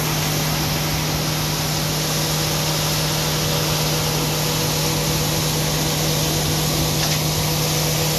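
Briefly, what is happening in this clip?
Bucher CityCat 5000 compact street sweeper running steadily, its engine and suction fan making a constant low hum over the scrubbing noise of its spinning gutter brushes on paving.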